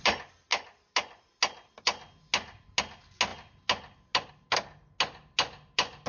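Steel hammer striking the tie rod end's ball stud on a Peugeot 307's steering knuckle: a steady run of sharp metal-on-metal blows, about two a second, knocking the old tapered stud loose from the knuckle arm.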